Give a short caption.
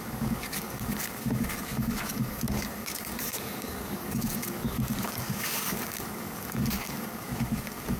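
Trim tool pressing and scraping around the retaining ring of a 1971 VW Beetle speedometer as the ring is folded back over the lens: faint scattered clicks, taps and scratches.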